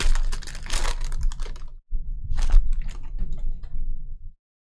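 Foil wrapper of a trading card pack crinkling and tearing as it is ripped open, then the cards clicking and sliding against each other as they are pulled out and fanned, with a brief break about two seconds in.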